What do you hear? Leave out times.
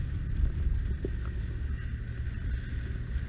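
Motorcycle engine running while riding on the road, a steady low rumble with a hiss that swells and fades.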